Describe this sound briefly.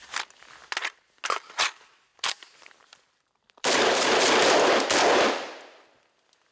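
Tinck Arms Perun X16 rifle with a 3D-printed plastic lower receiver firing.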